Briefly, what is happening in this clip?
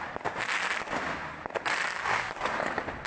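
Fireworks going off in quick succession: many overlapping bangs and crackles with no pause.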